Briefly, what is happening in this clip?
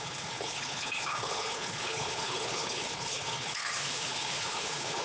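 Onion, garlic and tomato paste sizzling in hot oil in an aluminium pot as it is scraped in and stirred with a steel spoon, which clinks and scrapes against the bowl and pot now and then.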